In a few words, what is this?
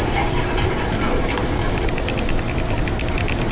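dog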